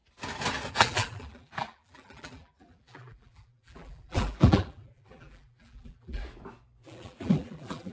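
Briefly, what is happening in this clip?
Cooked macaroni being tipped and picked by hand out of a plastic colander into a metal saucepan, with irregular clicks, taps and clatter.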